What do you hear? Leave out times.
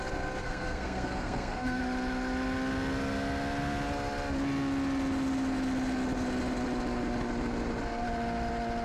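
Yamaha YZF600R inline-four running through a Two Brothers C2 aftermarket exhaust while riding: the engine note climbs and drops back at each gear change.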